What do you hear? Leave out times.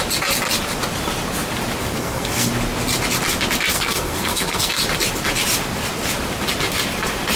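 Scissors snipping and fabric rustling as excess upholstery fabric is trimmed from the underside of a chair seat, in irregular clusters of short strokes.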